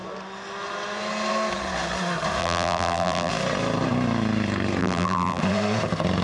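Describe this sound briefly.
Rally car engines at full stage speed.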